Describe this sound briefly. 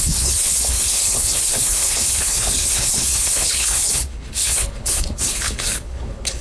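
Aerosol spray paint can spraying in long steady hisses.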